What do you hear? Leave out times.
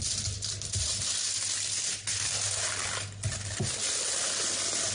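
Aluminium foil crinkling and crackling in irregular bursts as it is folded and twisted around a rolled shawarma wrap.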